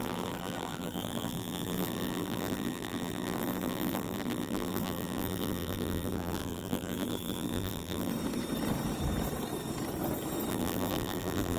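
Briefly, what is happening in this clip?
Kid Trax 12-volt ride-on toy zero-turn mower driving, its electric drive motors whining over the steady rumble of its plastic wheels on asphalt. The whine rises and levels off several times as the mower speeds up and turns.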